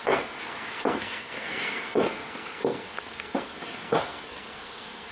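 Footsteps on a hard floor: six steps, a little under a second apart.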